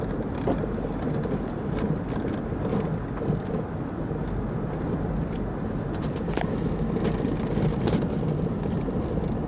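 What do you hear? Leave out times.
Steady rumble of a car's engine and tyres on a packed-snow road, heard inside the cabin.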